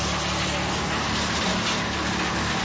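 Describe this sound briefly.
Vibrating grizzly feeder running loaded in a stone-crushing plant: a steady motor hum under a continuous clatter and rattle of stone over the steel deck.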